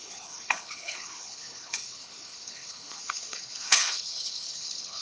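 A few light metal clinks of a steel ladle knocking against a steel cooking pan and bowl as soup is dished out, the loudest about four seconds in, over a faint steady hiss.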